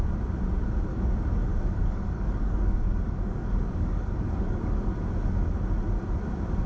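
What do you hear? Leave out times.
A car driving along with steady road and engine noise.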